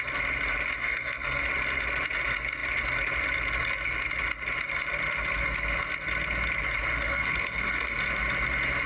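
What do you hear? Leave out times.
Dirt-track race car's engine running hard at racing speed, heard from inside the cockpit as a loud, steady drone with road and wind noise.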